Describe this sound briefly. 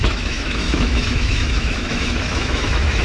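Santa Cruz Hightower LT mountain bike rolling fast down a dry dirt singletrack: tyres running over dirt and small rocks under a steady, heavy rumble of wind on the action-camera microphone.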